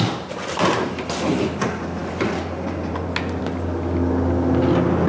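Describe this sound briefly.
Light clicks and knocks of phone parts and tools being set down and picked up on a work mat.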